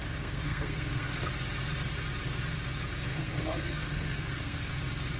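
A steady low mechanical hum with an even pulse, as from a motor or fan running, with one sharp click right at the start.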